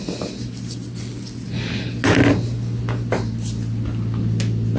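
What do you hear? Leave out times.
Metal brake relay valve parts handled on a sheet-metal bench plate.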